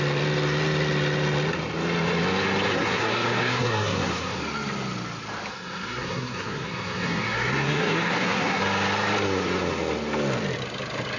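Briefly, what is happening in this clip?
Suzuki Samurai engine revving up and down repeatedly as the jeep is driven hard across snow.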